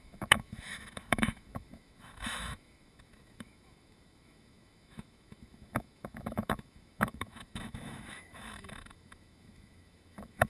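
Wind buffeting an outdoor camera microphone in scattered gusts, with a few short sharp knocks, the loudest about half a second in and again near the end.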